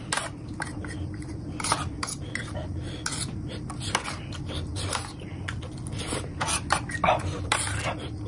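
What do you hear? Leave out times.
Metal fork and spoon clinking and scraping irregularly against a ceramic plate while noodles are eaten, with the mouth sounds of eating.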